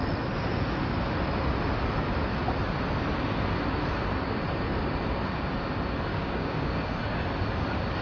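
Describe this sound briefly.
Steady background rumble of road traffic and railway noise.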